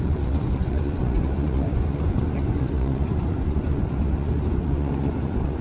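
Low, steady rumble of the Stena Line ferry Stena Flavia's engines as the ship sails close by.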